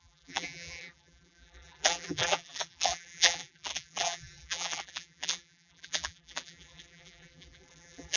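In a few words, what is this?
Rubik's cube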